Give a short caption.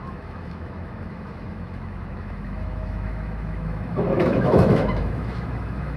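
1991 International 4600 dump truck's engine running as the truck drives slowly and turns.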